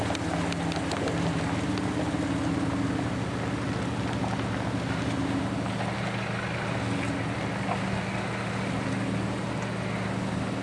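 Four-wheel-drive vehicle engine running steadily at a low idle, a low hum that doesn't rise or fall, over a haze of wind and rumble noise.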